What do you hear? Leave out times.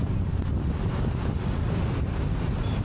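Steady low rumble of road and wind noise from a moving vehicle in traffic, mixed with the sound of surrounding cars and trucks.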